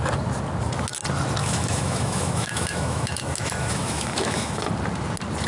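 Scattered small plastic clicks and ticks of nylon zip ties being threaded and pulled tight around a bike frame to hold a MOLLE panel, over a low steady background hum.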